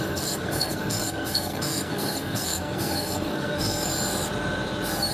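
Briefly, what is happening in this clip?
Tool and cutter grinder running with a steady whine, its cup wheel resharpening a 45° chamfer bit.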